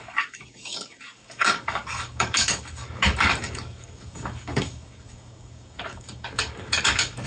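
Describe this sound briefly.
Scattered clicks, taps and light rattles of plastic and small metal parts: the rear fender of a Ninebot Max electric scooter being put back on and its bolts fitted by hand.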